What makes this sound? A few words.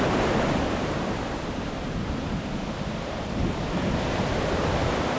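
ocean waves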